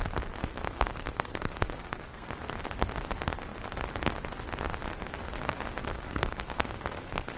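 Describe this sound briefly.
Steady rain falling on an umbrella held overhead: a constant hiss with many sharp, separate drop hits on the canopy.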